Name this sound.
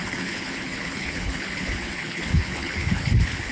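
wind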